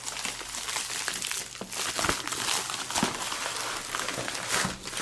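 A plastic FedEx shipping envelope crinkling and rustling as hands pull it open and slide the boxed phone out, in a run of irregular crackles.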